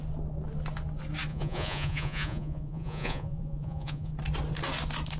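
Rustles and small clicks from a Topps Turbo Attax trading card pack's wrapper being handled, getting busier near the end, over a low steady hum.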